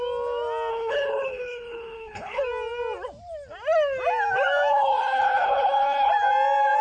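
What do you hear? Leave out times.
A pack of Indian pariah (desi) dogs howling in chorus: several long, overlapping howls that rise and fall in pitch.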